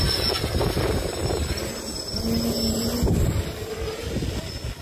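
Small multirotor drone's propellers buzzing as it lifts off and climbs, with wind buffeting the microphone. A thump about three seconds in.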